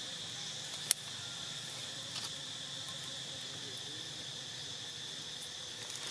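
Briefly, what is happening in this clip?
Steady high-pitched insect chorus, an unbroken drone.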